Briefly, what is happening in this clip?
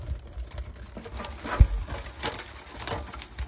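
Dry straw and twigs crackling as they catch fire in the firebox of a clay bread oven.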